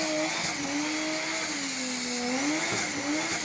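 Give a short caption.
Toyota 2JZ straight-six in a Nissan Hardbody pickup held at high revs during a burnout.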